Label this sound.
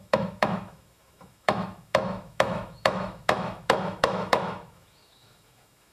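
hammer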